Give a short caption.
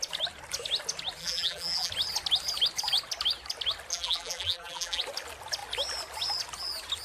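Bar-winged prinia (ciblek) singing non-stop.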